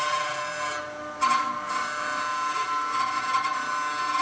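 CNC router spindle running with a steady high whine while its end mill cuts Cibatool tooling board. The cutting noise drops off about a second in and comes back sharply half a second later.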